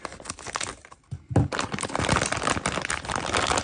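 Metallic foil bag crinkling and crackling as it is cut open with scissors and a plush toy is pulled out of it. The crackling is densest in the second half, after a brief lull.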